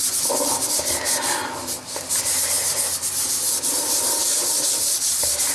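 A soft dry cloth scrubbing back and forth over a paste of toothpaste and baking soda on a porcelain bathtub: faint, quick, repeated rubbing strokes that die away near the end.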